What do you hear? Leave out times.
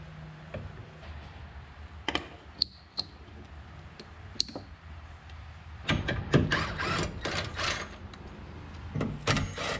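Tools and metal parts clicking and clattering under a car as the rear end is unbolted and lowered out on a trolley jack.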